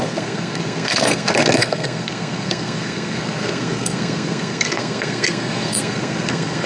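Loose steel bolts from the transmission case clinking as they are dropped into a container: a quick run of sharp metallic clinks about a second in, then a few lighter taps later on.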